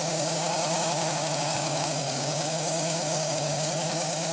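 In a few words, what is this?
air drill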